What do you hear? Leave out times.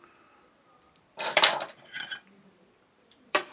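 Small metal fly-tying tools clinking and clattering as they are handled and set down.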